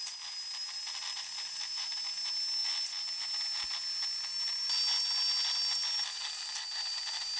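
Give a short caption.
Karsten Gintschel "Tornado" model steam turbine whining at high speed over a steady steam hiss.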